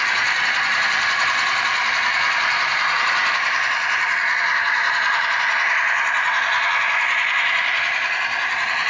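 HO scale model freight train running along the track, a steady whirring rolling noise of the cars' wheels on the rails.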